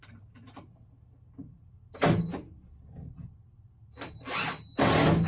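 A few light knocks and one louder clunk from handling the work, then a power drill runs in a short burst about four and a half seconds in and starts again just before the end, driving a screw into the wooden stand.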